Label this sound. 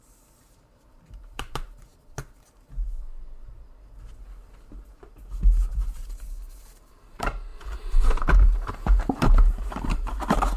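plastic wrapping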